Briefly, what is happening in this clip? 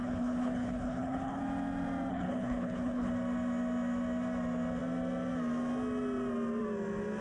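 FPV freestyle quadcopter's electric motors whining close to the onboard camera, several pitches at once that shift with the throttle.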